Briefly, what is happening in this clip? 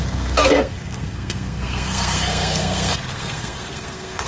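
Pointed gourd curry sizzling in a steel kadai while a metal spatula stirs it and scrapes the pan.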